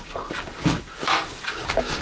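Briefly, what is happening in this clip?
Irregular scrapes, knocks and rustles of a caver moving through a tight rock passage: hands, clothing and gear brushing and bumping against the rock and dirt close to the microphone.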